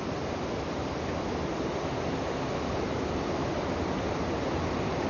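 Steady rush of river water pouring over a dam spillway and churning in the turbulent water below it.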